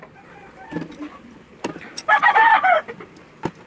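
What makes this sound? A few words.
chicken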